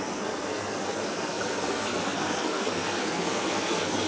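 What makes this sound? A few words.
stream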